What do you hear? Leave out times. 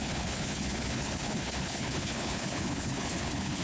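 Tracked combine harvester running with a steady engine hum.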